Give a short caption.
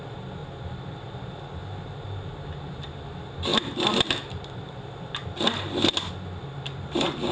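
Steady low shop hum.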